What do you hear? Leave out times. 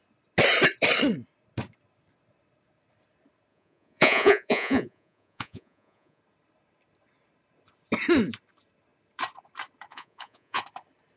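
A woman's coughing fit.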